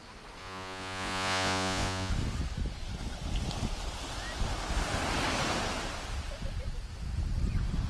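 Small waves breaking and washing up a sandy shore, surging three times, about every three to four seconds. Wind buffets the microphone, heavier in the last couple of seconds.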